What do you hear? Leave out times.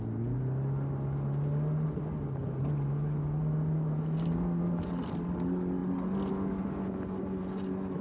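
Sports car engine driven hard through an autocross cone course, heard from inside the open-top cockpit. The revs climb and fall again and again as the driver accelerates and lifts through the slalom.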